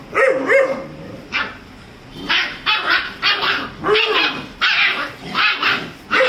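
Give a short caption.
Dogs barking and yipping while a Rajapalayam puppy and a Labrador play-fight.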